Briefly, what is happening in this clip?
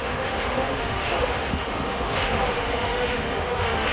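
An Airbus H145 twin-engine helicopter flying low and close, its main rotor, Fenestron tail rotor and turbines running with a loud, steady noise and a wavering tone.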